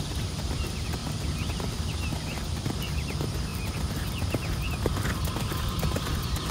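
Horse's hooves beating on dirt arena footing as it canters under a rider, a steady run of hoofbeats, with short high chirps in the background.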